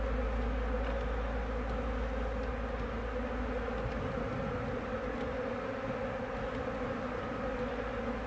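A honeybee colony buzzing at its nest: a dense, steady hum of many bees, holding one pitch.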